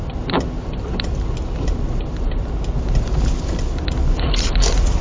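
A car on the move: steady low road and engine rumble with scattered clicks and rattles, and one sharper click with a short ringing tail about half a second in.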